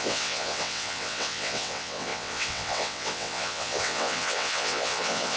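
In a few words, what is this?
water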